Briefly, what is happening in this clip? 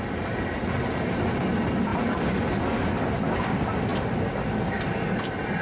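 A train running on the track.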